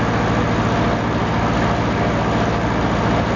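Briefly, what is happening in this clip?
Antique circular sawmill running steadily, its large saw blade spinning and its belt drive and power unit running at an even, unchanging pitch.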